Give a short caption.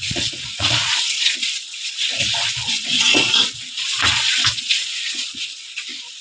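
Wet potato-and-gram-flour pakora batter being mixed by hand in a steel bowl: uneven crackly squelching and scraping, with many short clicks and soft knocks against the bowl.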